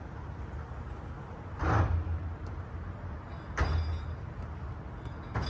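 Steady low wind rumble on the microphone, with three short, louder noises about two seconds apart.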